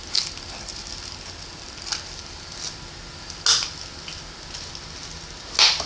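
Short, sharp metal clicks as a socket is pushed down by hand onto a valve spring retainer on an aluminium cylinder head to seat the valve keepers: a few faint clicks, then two louder ones about three and a half and five and a half seconds in.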